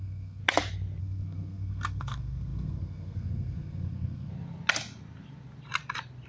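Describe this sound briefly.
Double Eagle M33 spring-powered airsoft Uzi firing single shots.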